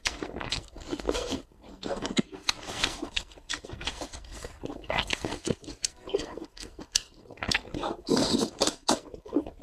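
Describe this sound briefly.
Close-miked eating: chewing, biting and slurping of wide flat noodles and meat in a spicy sauce, a dense, irregular run of wet mouth sounds.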